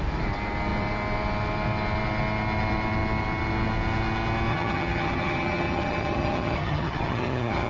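Simson moped's single-cylinder two-stroke engine running at a steady speed while riding. The pitch briefly dips and rises again about seven seconds in.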